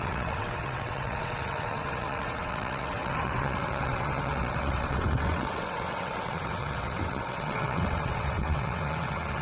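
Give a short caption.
Ford 6610 tractor's four-cylinder diesel engine running while it moves with a vacuum tanker hitched behind, its engine note shifting up and down a few times. Several short knocks come through the engine sound.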